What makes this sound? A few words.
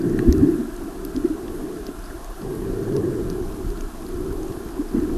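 underwater water noise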